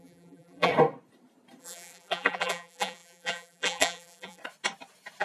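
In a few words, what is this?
cordless drill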